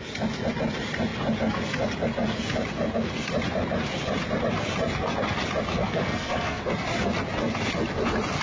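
Narrow-gauge steam locomotive working as it hauls its train, its exhaust beating in a quick, even rhythm.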